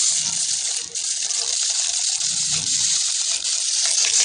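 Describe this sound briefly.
Homemade pressure sprayer made from a plastic soda bottle spraying a continuous mist of water.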